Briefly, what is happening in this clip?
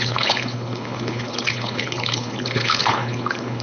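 Marinade trickling and dripping from a glass measuring cup onto a roast in a slow cooker crock, faint, with a few small splashes and ticks.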